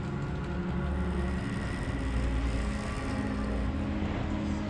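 Side-by-side UTV engines running steadily, heard from on board one of the machines as it rolls slowly in a line of others, the engine note shifting a little with the throttle.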